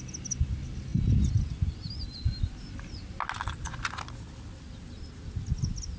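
Hard stones clicking against each other a few times a little past halfway, as a pebble is set down among the specimens and a geode picked up. Dull low handling thumps come early and near the end, with faint bird chirps throughout.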